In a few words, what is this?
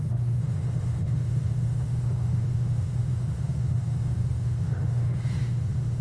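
hum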